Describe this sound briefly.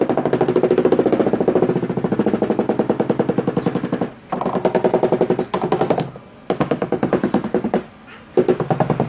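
A handheld power tool run in four bursts, one long and three shorter, each with a fast, even rattle. After the last burst the motor's whine falls away as it winds down.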